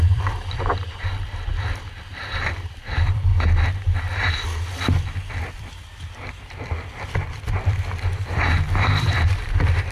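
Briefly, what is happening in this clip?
Plastic sheeting rustling and crinkling right against a handlebar-mounted action camera, with irregular knocks and bumps of handling and a low rumble.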